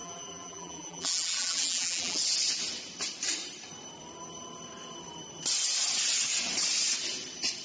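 Fully automatic non-woven apron making machine running through its repeating cycle: a loud hiss about every four and a half seconds, twice here, and between the hisses a machine whine that rises and falls in pitch over a steady high tone.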